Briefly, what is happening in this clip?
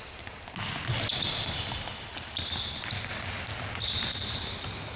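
Indoor futsal play in a large sports hall: a ball being kicked and bouncing on the hard court in repeated sharp knocks, with players calling out to each other.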